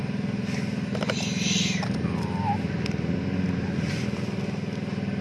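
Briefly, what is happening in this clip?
A motor running steadily with a low, even drone.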